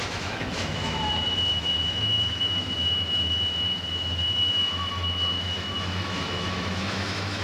Burnet Rd, Austin, TX, USA - Freight Train
slowly passing freight train with empty bulk containers
Aiwa HS-JS315 Cassette Recorder